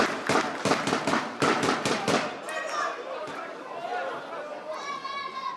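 Scattered applause from a small sports crowd, individual handclaps that die away about two and a half seconds in. Near the end comes a single long shouted call.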